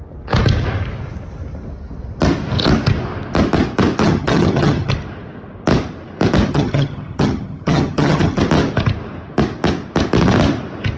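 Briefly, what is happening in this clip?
Aerial firework shells bursting.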